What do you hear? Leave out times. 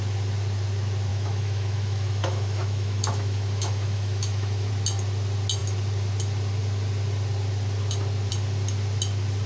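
Metal spatula tapping and scraping against a frying pan while mashing and spreading potato, about a dozen sharp irregular clicks over a steady low hum.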